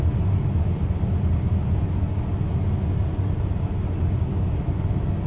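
Steady low rumble and hiss outdoors, with no distinct events, tones or train sounds.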